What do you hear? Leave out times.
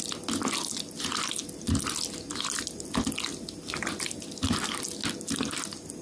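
A hand squeezing and kneading raw chicken skin strips in a wet egg-and-flour batter in a plastic bowl.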